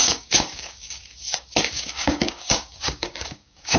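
A deck of oracle cards being handled and shuffled, then a card drawn: a run of short, irregular card snaps and swishes.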